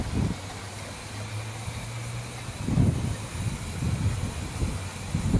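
15-inch gauge 0-4-2T steam locomotive running slowly with its train of coaches: an uneven low rumble of beats that grows louder near the end.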